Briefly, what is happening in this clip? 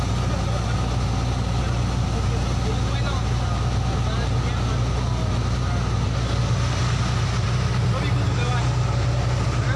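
Passenger boat's engine running steadily at cruising speed: a loud, unchanging low drone.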